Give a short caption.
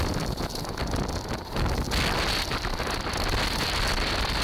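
Wind buffeting the microphone over the rumble of a kite buggy's tyres rolling across shingle and sand: a loud, steady rushing noise with a constant high hiss.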